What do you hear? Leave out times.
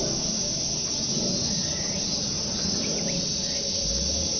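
Steady, high-pitched drone of a summer insect chorus that does not change throughout.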